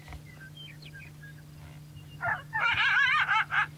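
Coyote barking and yipping at a decoy dog: a quick run of wavering, warbling high calls lasting about a second and a half, starting a little past halfway.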